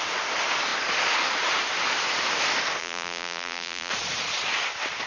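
Steady, loud crackling rush of skis sliding over hard snow.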